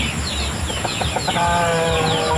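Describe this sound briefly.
Free-range chickens clucking and calling while they forage, over a steady stream of short high chirps. Three longer drawn-out calls stand out.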